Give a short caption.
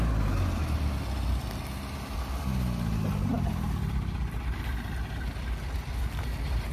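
Diesel engine of a tracked rice harvesting machine in deep mud, revving up in steps and holding high under load.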